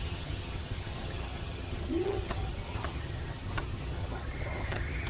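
Forest ambience: a steady high insect drone over a low rumble, with a short low call that rises and then holds about one and a half seconds in, and two sharp clicks near the end.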